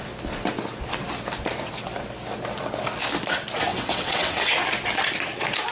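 A small cardboard box being opened by hand: flaps scraping and paper packaging rustling, with a run of small clicks and crinkles that gets busier about two and a half seconds in.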